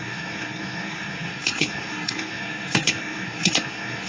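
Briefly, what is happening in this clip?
Computer mouse buttons clicking at an irregular pace, many of the clicks in quick pairs, over a steady low background hum.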